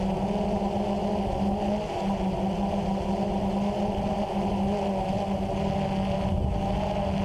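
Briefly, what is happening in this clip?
DJI Phantom FC40 quadcopter's four electric motors and 9450 propellers whining steadily in flight, heard from the camera mounted on the drone itself, with a low rumble beneath.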